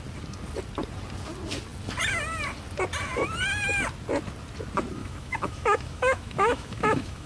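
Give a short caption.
Sleeping puppy whimpering and yipping in its sleep.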